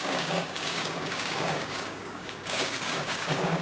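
Plastic bag crinkling and rustling in irregular bursts as a foam filter sponge wrapped in it is handled and pushed into a glass aquarium's filter chamber.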